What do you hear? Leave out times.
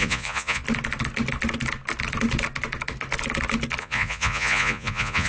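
Computer keyboard typing.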